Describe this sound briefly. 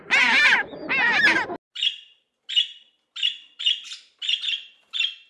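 A succession of animal calls.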